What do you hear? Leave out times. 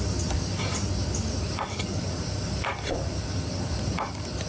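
Kitchen knife chopping mushrooms on a wooden cutting board.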